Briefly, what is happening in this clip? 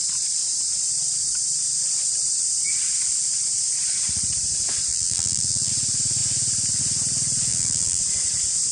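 Steady high-pitched drone of an insect chorus in the surrounding forest.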